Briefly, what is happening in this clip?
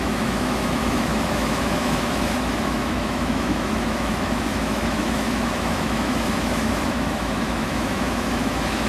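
Diesel locomotive engine of a work train running steadily.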